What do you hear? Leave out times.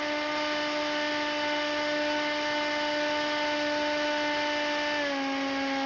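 RC model plane's electric motor and propeller, heard from the onboard camera, running with a steady high whine.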